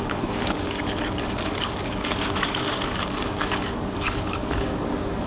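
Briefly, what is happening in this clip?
Baby salad leaves rustling and crinkling as they are pressed by hand into a wooden bento box, a run of small crackles.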